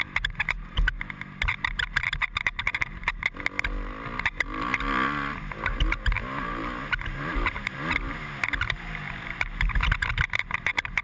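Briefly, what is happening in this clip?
Honda CRF250R's single-cylinder four-stroke motocross engine revving up and falling off again and again as the rider works the throttle over the track, with long stretches held at high revs. Many sharp knocks and crackles cut through it, heard through a helmet-mounted camera.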